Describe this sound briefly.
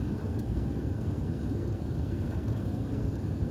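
Jaffar Express trial train in motion: a steady, loud low rumble with no breaks.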